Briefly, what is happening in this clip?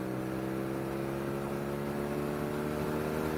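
BMW R nineT's 1,170 cc boxer twin pulling through the gears on the open road, its pitch climbing slowly as the bike accelerates.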